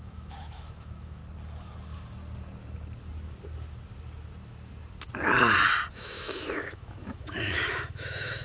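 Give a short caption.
A man's breathy gasps, hisses and wordless exclamations at very sour, chili-hot food, in short bursts.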